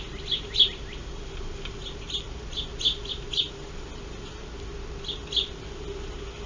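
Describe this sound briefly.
House sparrows chirping.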